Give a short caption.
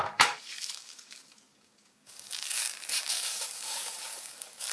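Baking paper crinkling and rustling in irregular bursts as an egg roll is rolled up tightly in it by gloved hands.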